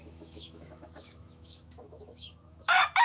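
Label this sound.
rooster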